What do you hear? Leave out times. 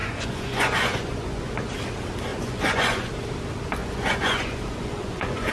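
Chef's knife cutting raw pork belly into small cubes on a wooden cutting board.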